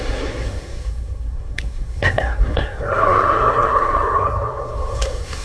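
Soft, close-up whispered breathing: a breath in at the start, a few small mouth clicks about one and a half seconds in, then a long slow breath out through the lips with a faint tone that sinks a little in pitch.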